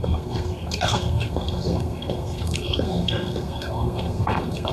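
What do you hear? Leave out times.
A person chewing a mouthful of rice and broccoli close to the microphone.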